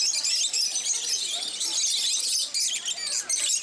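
A flock of rosy-faced lovebirds chattering: a dense, nonstop stream of shrill, rapid chirps and squeaks.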